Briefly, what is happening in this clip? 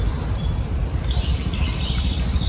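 Forest ambience.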